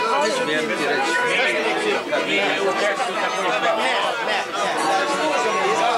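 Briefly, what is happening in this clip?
Many people talking at once: overlapping conversation and chatter, with no single voice standing out.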